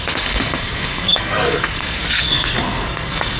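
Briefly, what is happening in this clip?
Outdoor forest ambience: a few short, high chirping calls scattered through, over frequent light clicks and knocks.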